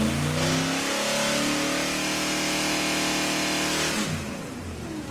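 Holden 308 V8 on an engine dyno, brought up to a steady higher speed and held there for about three seconds while its ignition timing is checked with a timing light and advanced. About four seconds in it drops quickly back to a steady idle.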